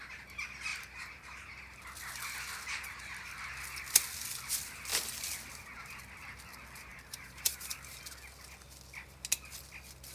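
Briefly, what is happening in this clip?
Pruning shears snipping twigs off a European beech, with sharp scattered clicks, amid the rustle of its dry, dead winter leaves as the branches are handled.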